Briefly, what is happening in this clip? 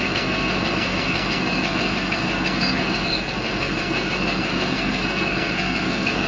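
Caterpillar D11 bulldozer's diesel engine running steadily.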